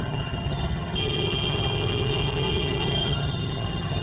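A vehicle horn sounds one steady held note for about two seconds, starting about a second in, over the low rumble of engines in dense road traffic.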